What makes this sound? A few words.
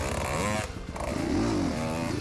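motorcycle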